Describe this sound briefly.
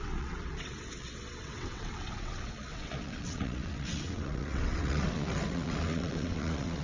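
Heavy diesel earthmoving machinery running steadily.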